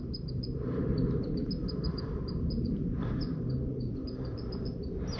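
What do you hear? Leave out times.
Red squirrel chirping at an intruder: long runs of quick, high chirps repeating over and over, the squirrel's alarm call at a person nearby.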